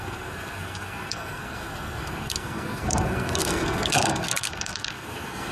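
Freshwater pearls clicking against each other and against the mussel shell as they are handled, with a quick run of clicks just past the middle, over a steady rush of stream water.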